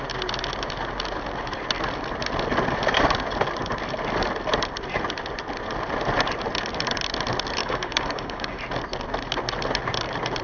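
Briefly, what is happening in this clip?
A 4x4 driving slowly along a rough, muddy unsurfaced lane, heard inside the cabin: a steady low running hum under a dense patter of small knocks, rattles and tyre crunch from the bumpy track.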